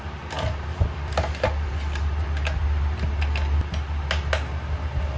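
Plastic clicks and knocks as a foldable desk fan is opened out and its telescoping stem is pulled up, with sharp clicks scattered through. A steady low hum runs underneath.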